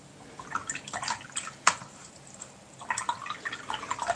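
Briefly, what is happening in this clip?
Wet paintbrush being swished in a cup of rinse water, making small drips and splashes in two spells.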